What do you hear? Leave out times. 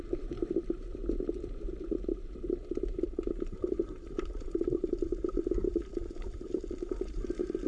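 Underwater sound through a camera's waterproof housing.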